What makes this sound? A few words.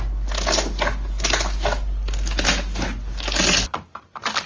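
slime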